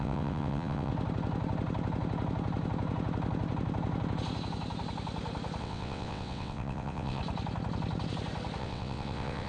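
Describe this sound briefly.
Diesel-engine-driven circular sawmill running steadily, its large blade spinning and cutting lengthwise through a log.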